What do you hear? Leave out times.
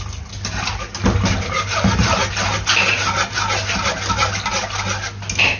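Metal wire whisk stirring a thickening béchamel sauce in a saucepan, its wires rapidly scraping and clicking against the pot.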